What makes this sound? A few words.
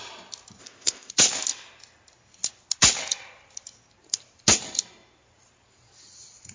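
air pistol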